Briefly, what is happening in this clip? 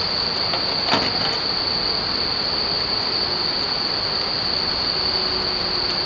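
Night insects, likely crickets, singing one steady high-pitched note without a break.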